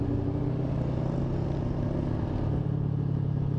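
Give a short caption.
Kawasaki ER-6n 650 cc parallel-twin engine running under way, heard from the rider's position with steady wind rush; the engine note climbs a few times as the bike accelerates.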